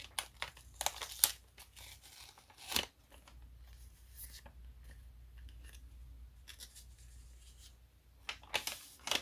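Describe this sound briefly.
Kraft paper packaging rustling and crinkling as it is handled and opened, with bursts of paper tearing.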